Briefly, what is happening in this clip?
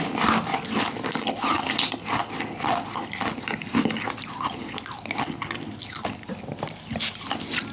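Close-miked eating of a large meringue cookie.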